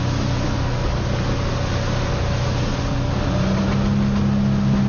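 Outboard motor running steadily at speed on a small boat, with wind and water rushing past the hull. A higher steady engine tone joins in about three and a half seconds in.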